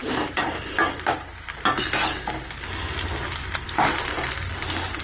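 Spatula stirring fried rice in a steel kadai, scraping with several sharp knocks against the pan over a soft sizzle from the low flame.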